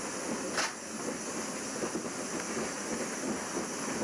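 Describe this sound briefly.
Electric railway unit hauling a snow spreader, heard from inside its cab: a steady mechanical running noise with a steady hum.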